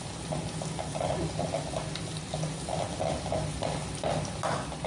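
Metal spatula scraping and stirring crushed garlic frying in oil in a stainless steel pan, with light sizzling; the garlic is being toasted toward golden brown. Two sharp clinks of metal on the pan come a little after four seconds in.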